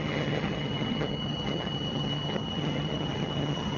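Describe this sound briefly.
A New York City Subway train running along the track over a steel truss bridge, its wheels on the rails making a steady heavy rumble. A thin steady high tone sits above the rumble.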